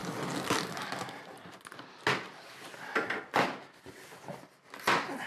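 Knife slicing through packing tape on a cardboard box, then the box's flaps being pulled open, with rustling cardboard and four sharp cardboard cracks about a second and a half apart.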